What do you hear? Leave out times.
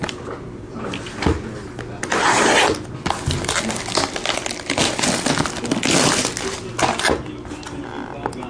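Plastic shrink wrap being cut, torn and crinkled off a sealed cardboard trading-card box, with two sharp knocks early on as the boxes are handled.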